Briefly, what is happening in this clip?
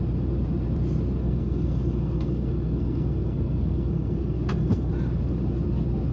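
Steady low rumble of a Boeing 737-800's CFM56 engines at taxi thrust, heard inside the cabin as the airliner taxis onto the runway.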